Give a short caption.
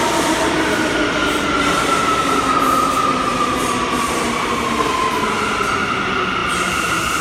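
New York City Subway train coming into the station, its motor whine falling slowly in pitch as it brakes, over a steady rumble of wheels on rail.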